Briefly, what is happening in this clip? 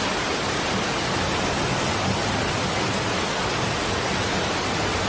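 Steady rain falling, an even hiss that does not change or break.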